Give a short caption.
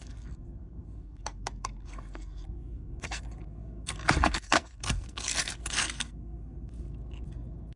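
Takeaway food being handled.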